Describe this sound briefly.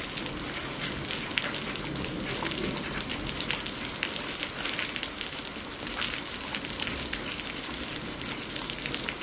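Heavy rain falling steadily, many close drops ticking sharply over an even hiss of rainfall.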